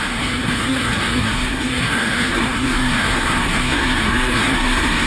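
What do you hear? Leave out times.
Snowmobile engine running at speed on a trail, its pitch rising and easing with the throttle, under a steady rush of track, snow and wind noise.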